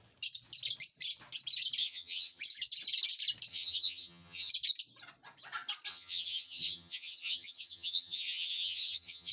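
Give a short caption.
Small pet parrots chattering.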